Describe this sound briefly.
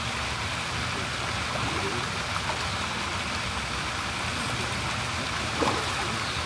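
Steady, even outdoor rushing noise with no clear single source, broken by a few faint soft knocks.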